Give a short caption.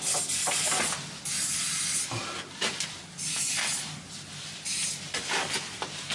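An aerosol spray can being sprayed at the car's underside in several short hissing bursts.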